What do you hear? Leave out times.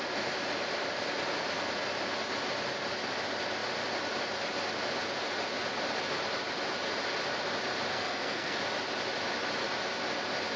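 HB30K superfinishing tool running against a turning screw-pump rotor on a lathe.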